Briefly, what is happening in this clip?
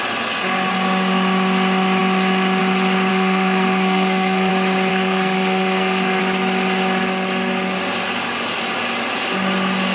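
CNC milling machine's end mill cutting a pocket in a cast iron block, running dry.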